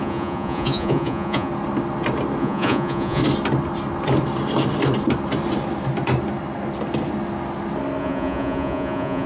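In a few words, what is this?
handling noise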